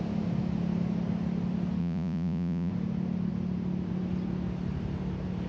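Ocean surf washing in over shore rocks, with a steady low engine drone from an unseen motor over it that fades near the end.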